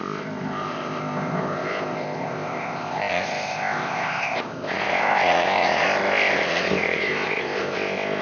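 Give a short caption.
Yamaha YFZ450 quad's single-cylinder engine revving hard under full load up a steep cinder hill.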